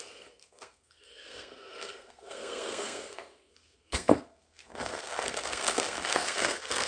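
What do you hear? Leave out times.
White plastic shipping bag being crinkled and torn open by hand, in bursts of rustling.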